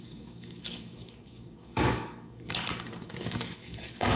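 Tarot cards being handled and shuffled: two short, sharp bursts of card noise about two seconds apart, with softer rustling between.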